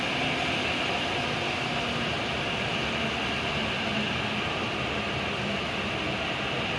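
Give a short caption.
W7 series Shinkansen electric train pulling into a station platform and braking toward a stop.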